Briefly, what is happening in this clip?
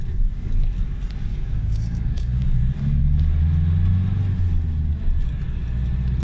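Car cabin noise while driving: steady low engine and tyre rumble.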